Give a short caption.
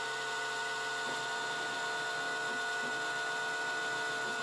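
Single stepper motor driving a 3D printer's belt-driven Z axis through a two-stage reduction, giving a steady whine made of several held tones.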